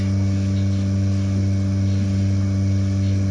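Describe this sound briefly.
Bucket milking machine running: a steady electric hum from the vacuum system.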